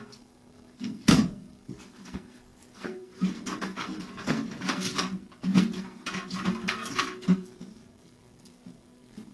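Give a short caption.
Hands and tools working on a Honda CB500's bodywork: scattered clicks, knocks and rattles of plastic and metal parts.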